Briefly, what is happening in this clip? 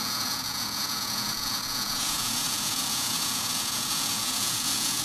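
Small speaker driven by an Arduino Nano through a little amplifier board, playing square-wave tones whose pitch jumps at random between 60 and 500 Hz on every loop, which blend into a steady low noise.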